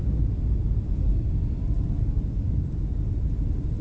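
Steady low rumble of cabin noise inside a Boeing 737-800 on final approach just before touchdown: its CFM56 engines and the air rushing past the fuselage.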